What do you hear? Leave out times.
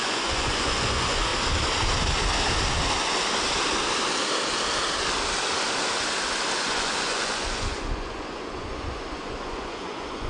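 A river running over boulders. It starts as a steady, softer rush of water.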